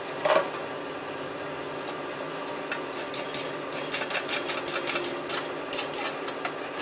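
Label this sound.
welder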